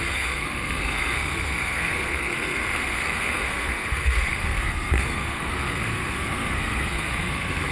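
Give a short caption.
Steady wind rushing over a GoPro camera's microphone during paraglider flight.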